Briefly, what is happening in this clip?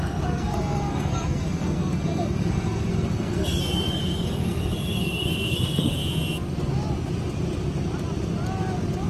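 A pack of motorcycles running together close by, a dense, steady engine rumble.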